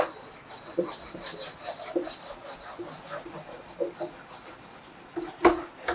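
Felt-tip marker writing digits on a whiteboard: a quick run of scratchy strokes, faint and high. Near the end there is a single sharp knock.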